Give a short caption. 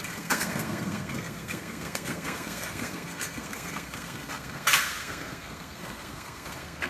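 Electric motor of a fruit-sorting conveyor running with a steady hum under scattered small knocks of fruit and handling.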